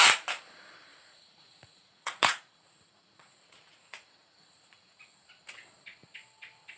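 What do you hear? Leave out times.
Insulation tape pulled off its roll.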